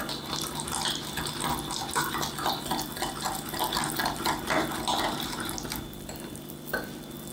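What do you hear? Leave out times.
A wire whisk beating cocoa powder into wet chocolate cake batter in a glass bowl, faint wet clicks and squelches of the whisk wires against the glass.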